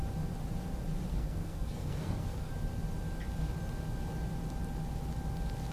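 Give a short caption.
Electric lift chair's lift motor running at a slow, steady pace as the chair lowers from its raised standing position: an even low hum with a faint steady whine.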